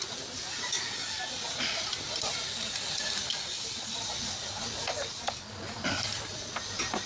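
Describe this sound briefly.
Irregular sharp metallic clicks and taps of hand tools against the injection pump mounting on a diesel engine, as the pump is fastened in place.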